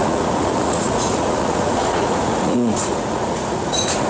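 Steady rumbling background noise, with one short voice-like hum about three quarters of the way through, the loudest moment.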